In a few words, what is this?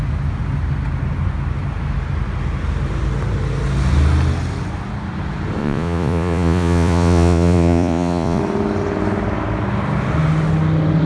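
car engine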